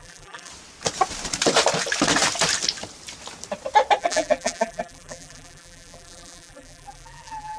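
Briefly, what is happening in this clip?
Chickens in a coop clucking, over scattered soft taps and clicks.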